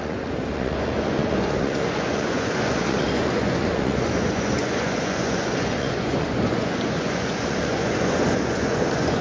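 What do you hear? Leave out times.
Steady wind on the microphone and river water lapping while a large bulk carrier passes close, the noise broken by two abrupt cuts.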